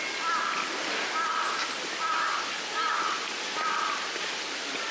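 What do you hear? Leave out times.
A crow cawing.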